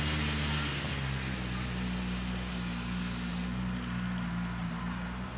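Snowmobile engine running steadily while towing an inflatable banana boat with riders across snow. Its pitch steps up slightly about half a second in, and it slowly fades as it moves away.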